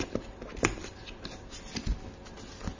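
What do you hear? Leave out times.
Cardboard retail box being worked open by hand: scattered small scrapes and clicks of card sliding and rubbing.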